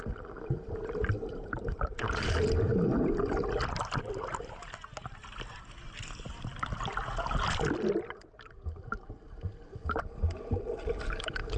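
Action camera dipping under and back out of shallow seawater: muffled underwater gurgling and bubbling, alternating with splashing and sloshing at the surface.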